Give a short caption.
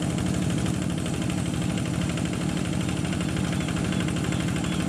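Single-cylinder Yanmar diesel engine of a two-wheel hand tractor running steadily with a rapid, even beat, under load as the tractor pulls a moldboard plow.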